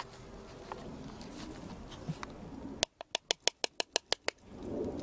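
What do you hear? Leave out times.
Metal spoon clicking against an iron skillet while butter is pushed around the pan: a few scattered clicks.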